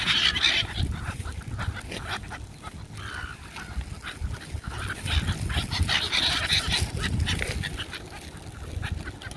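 A flock of gulls calling over and over in short harsh cries, loudest near the start and again around the middle, with a steady low rumble underneath.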